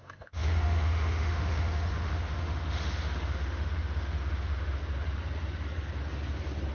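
Passenger train crossing a railway bridge: a loud, steady rumble that starts suddenly about half a second in.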